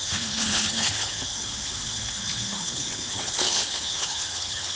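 Steady forest insect chorus, a continuous high chirring hum. A brief sharp noise comes about a second in and a louder one a little past the middle.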